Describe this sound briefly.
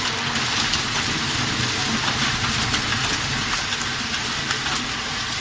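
Hailstorm: hailstones and rain falling steadily on a garden lawn and shrubs, a dense hiss dotted with many sharp clicks of individual stones striking.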